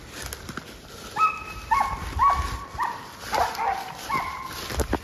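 A squirrel-hunting dog barking about six times in quick succession, each bark a short, clear, held yelp.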